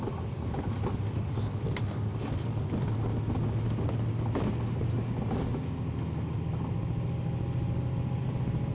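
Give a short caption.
Cummins ISL9 diesel engine of a 2010 NABI 416.15 transit bus, heard from on board as the bus drives, a steady low drone with occasional clicks and rattles.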